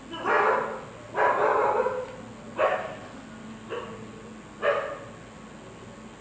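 A dog barking five times at uneven intervals, the second bark longer and rougher than the rest.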